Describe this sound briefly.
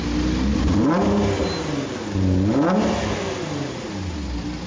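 Litchfield LM900 Nissan GT-R's twin-turbo 3.8-litre V6 idling steadily through its quad exhausts.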